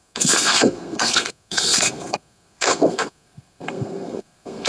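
Utensils scraping and clinking as cupcake batter is scooped out of a mixing bowl, in short bursts with a few sharp clicks, the sound cutting in and out abruptly between them.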